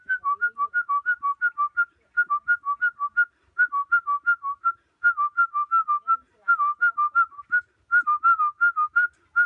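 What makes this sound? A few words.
whistling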